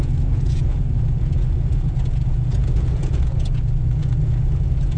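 Steady low rumble of a car, with a few faint clicks and rattles and no revving.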